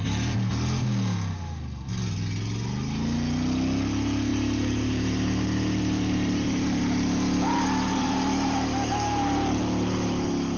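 Chevy Blazer engine revving up and down repeatedly as the truck rocks in a mud hole, then climbing to high revs and held there as it pulls out, fading near the end as it drives away.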